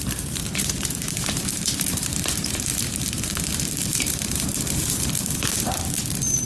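Wood bonfire burning, with dense irregular crackling and popping.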